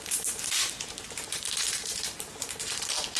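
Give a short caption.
Crisp dried nori seaweed on a freshly unwrapped onigiri rice ball crackling as it is broken apart by hand, in three spells of crackling.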